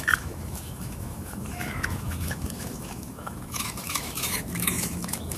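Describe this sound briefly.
Cocker spaniel licking and chewing fruit pieces in a small plastic cup: irregular wet smacks and clicks.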